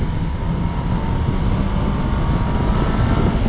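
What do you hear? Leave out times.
Suzuki B-King's 1340 cc inline-four.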